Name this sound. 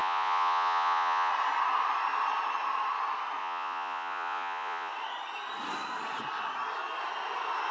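crowd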